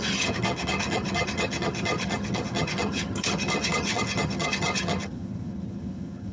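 Hand scraper pushed in quick, repeated short strokes across the milled face of a cast-iron straightedge casting, with one sharp click about three and a half seconds in; the scraping stops about five seconds in. This is rough scraping, knocking down the high spots that the bluing marks.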